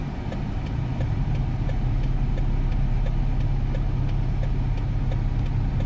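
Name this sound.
traffic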